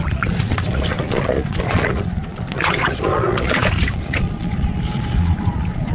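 A bamboo fish trap being handled against a wooden boat: a few sharp, irregular knocks, with some water sloshing and dripping.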